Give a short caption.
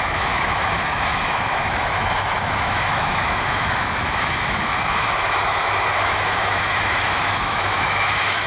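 Four Rolls-Royce RB211-524 turbofans of a Boeing 747-400F freighter running on the ground, a steady jet whine over a broad rumble.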